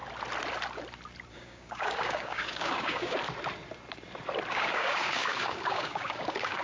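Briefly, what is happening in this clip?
Dry brush rustling and twigs crackling and snapping close to the camcorder microphone as the camera pushes through leafless undergrowth.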